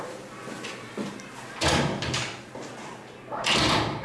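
Two dull knocks about two seconds apart, each dying away quickly. A loud steady rushing noise starts at the very end.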